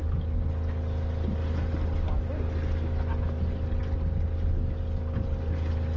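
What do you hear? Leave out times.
Boat engine running steadily, an even unchanging hum.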